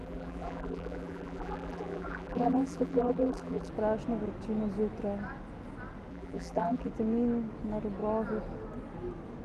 Secret listening to Eurydice, Celje, Slovenia - reading poems
reading Pier Paolo Pasolini poem with fragmented writings of my own realities (Petra Kapš)
first few minutes of one hour reading performance Secret listening to Eurydice 13 / Public reading 13 / at the Admission free festival.